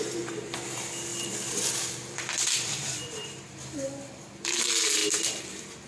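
Plastic packaging crinkling and rustling as gaming chair parts are handled during assembly, in a few bursts, the loudest about four and a half seconds in.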